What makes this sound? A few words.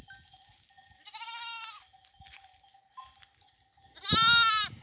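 goat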